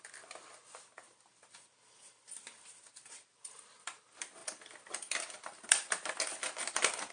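Small hard plastic parts of a Shark vacuum floor head clicking and rattling as the housing is handled and fitted together. The run of quick clicks is sparse at first and gets busier and louder in the second half.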